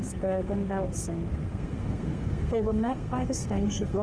freddie gilroy and the belsen stragglers ... on the north bay promenade at Scarborough is possibly a three times size of an old man looking out to sea ... he sits cradling a walking stick sat on an equally impressive seat ... many people stop to read the information board ... so that is what we did ... about 3:20 we get dumped on by a large wave hitting the sea wall ...
Scarborough, UK, 4 September 2015, 10:22